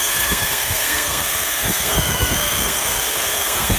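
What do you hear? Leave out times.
Makita UC4051A corded electric chainsaw cutting through a frozen birch log with the full length of its bar. Its motor and chain give a steady high whine that sags slightly in pitch now and then as the chain bites into the wood.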